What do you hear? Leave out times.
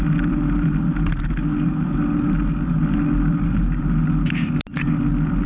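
Mountain bike rolling fast on asphalt: a steady hum from the tyres on the road with wind rushing over the camera's microphone.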